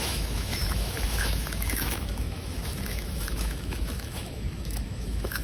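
Red-footed tortoise biting and chewing watermelon rind: a few faint scattered crunches and clicks, the clearest about one and a half seconds in and another near the end.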